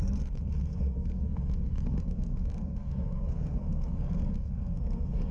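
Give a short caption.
Steady, loud rumble of wind and rough ground on a moving microphone while a cyclocross bike is ridden off-road, with a few brief clicks and rattles.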